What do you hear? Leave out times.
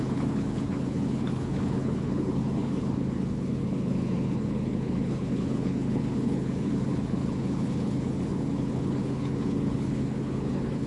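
Riding lawn mower's engine running steadily under load, with the cutting deck engaged, while mowing grass.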